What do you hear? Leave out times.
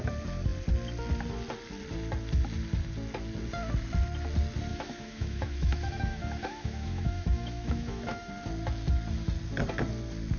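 A spatula stirs and scrapes boiled potatoes through masala paste frying in oil in a pan, with a steady sizzle.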